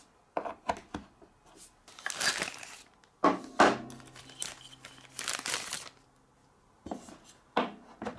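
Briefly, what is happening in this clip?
Wooden marble-run track pieces and plastic building blocks being handled and fitted together: a string of light wooden clicks and knocks, with a few short stretches of rubbing and sliding.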